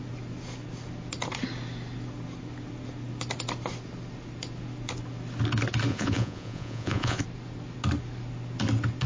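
Typing on a computer keyboard: a few scattered key presses in the first half, then quick clusters of keystrokes in the second half, over a steady low hum.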